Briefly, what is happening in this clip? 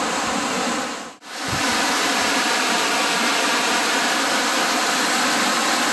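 Waterfall rushing steadily over rock.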